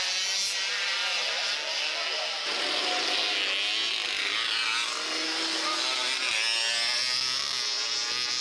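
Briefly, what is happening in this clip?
Several motocross motorcycles racing on a dirt track, their engines revving up and down over one another as the riders work the throttle and gears through the turns.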